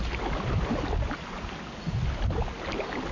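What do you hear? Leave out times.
Kayak paddle strokes, the double blade dipping and splashing in shallow water.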